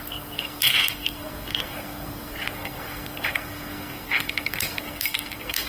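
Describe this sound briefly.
Lock pick and tension tool working the pin-tumbler keyway of a Titan K padlock that has security pins: irregular sharp metallic clicks and short scraping rasps as the pick works the pins.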